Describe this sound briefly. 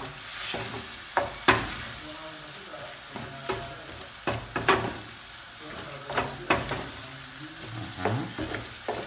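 A wooden spoon stirs and scrapes a frying egg-and-tomato mixture in a stainless steel frying pan, with repeated sharp scrapes and knocks against the pan. Under them the food sizzles steadily.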